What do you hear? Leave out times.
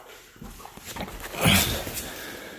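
Belgian Malinois dogs moving about close by.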